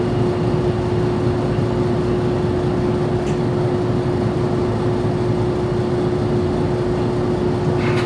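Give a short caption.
Inside the cabin of a Toyohashi Railway 780-series tram: a steady hum with one constant tone, and a few faint clicks and knocks.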